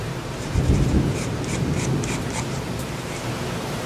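Graphite pencil scratching on a small paper card in short sketching strokes, with a dull low bump about a second in.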